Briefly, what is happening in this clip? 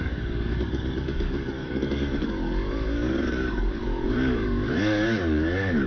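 Dirt bike engine revving hard under race load, its pitch climbing in long sweeps and dropping back at each gear change or throttle-off.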